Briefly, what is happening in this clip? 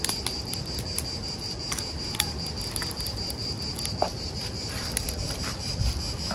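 Insects chirring in a steady, thin, high-pitched tone, with scattered faint crackles and pops from a small wood fire.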